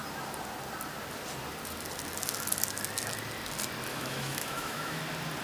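Crisp fried crust of a karinto manju (deep-fried brown-sugar bun) crackling as it is broken apart by hand, a flurry of small crackles about midway. A low steady hum sits underneath.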